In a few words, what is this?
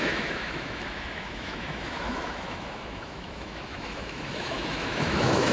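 sea waves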